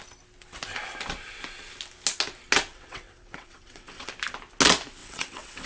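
Paper gift bag and tissue paper rustling and crinkling as a present is unwrapped, with a few sharp crackles, the loudest near the end.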